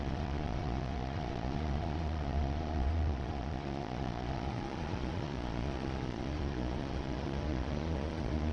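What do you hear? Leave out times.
Steady low rumble of road traffic on an outdoor petrol station forecourt.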